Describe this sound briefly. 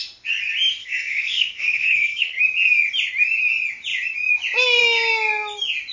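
Chinese hwamei (hoạ mi) singing loudly in long runs of fast, varied whistled phrases.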